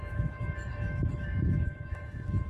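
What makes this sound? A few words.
train horn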